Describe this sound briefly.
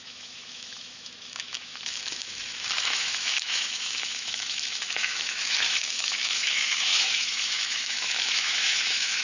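A whole brook trout frying in hot fat in a stainless steel pan.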